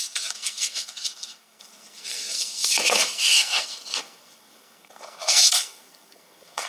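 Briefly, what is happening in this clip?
Stiff cardboard and glossy paper being handled.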